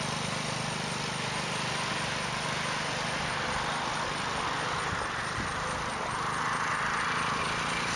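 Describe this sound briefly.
Small youth ATV engine running steadily as the quad drives through shallow muddy puddles on grass, with water splashing under the wheels.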